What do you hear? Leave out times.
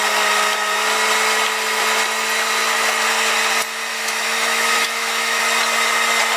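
Museum railway's diesel locomotive running and hauling the train, its steady engine note stepping up and down in pitch several times over a continuous noise of the wheels on the rails.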